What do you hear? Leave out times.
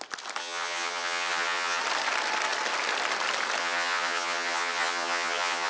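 Studio audience applauding.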